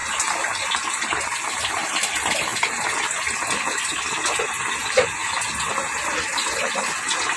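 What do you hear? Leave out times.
Coconut-milk fish stew simmering in a pot under a layer of bok choy: a steady hissing, crackling noise.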